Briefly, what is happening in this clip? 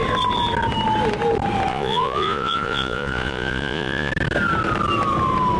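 Police car siren in wail mode.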